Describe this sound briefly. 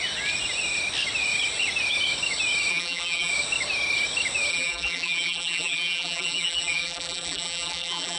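Evening forest ambience.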